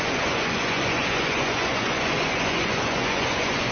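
Steady, even rush of a rocky stream's flowing water, with a single short click near the end.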